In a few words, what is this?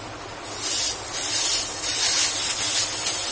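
gas can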